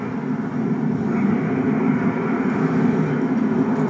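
Diesel train running at a station, a steady low rumble with no clear changes.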